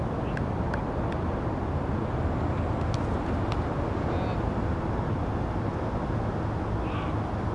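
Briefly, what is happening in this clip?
Footballs being kicked: a scatter of sharp thuds of boot on ball.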